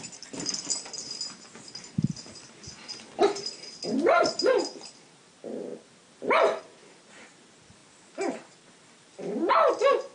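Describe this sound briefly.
Pug puppy giving a string of short barks and whining cries, about eight in all.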